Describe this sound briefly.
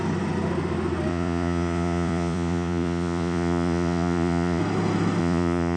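Off-road 4x4's engine running with changing revs.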